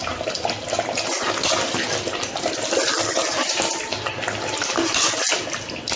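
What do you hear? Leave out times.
Mutton korma gravy simmering and bubbling in a steel pot, a steady crackly bubbling with small pops, while a ladle stirs it.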